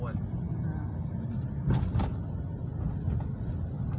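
Steady low rumble of a moving car heard from inside the cabin: engine and tyre road noise. About two seconds in come two brief sharp knocks a fraction of a second apart.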